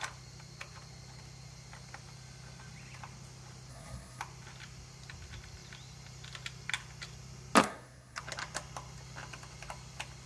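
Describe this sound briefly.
Scattered clicks and clatter of a ratchet wrench and socket extension being worked on the spark plugs of a K6A engine, with a few louder knocks spread through, over a faint steady hum.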